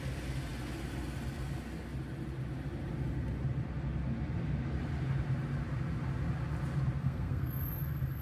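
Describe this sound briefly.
Car driving on a city street, heard from inside the cabin: a steady low drone of engine and tyre noise.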